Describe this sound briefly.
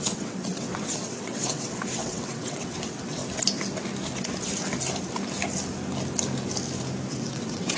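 Metal spoon stirring a thick yogurt-and-spice marinade in a stainless steel bowl: irregular soft scrapes and light clinks of spoon on steel.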